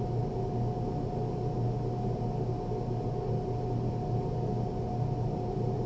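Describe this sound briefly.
A skid-steer loader's engine running steadily: a low, even drone with a faint steady whine above it.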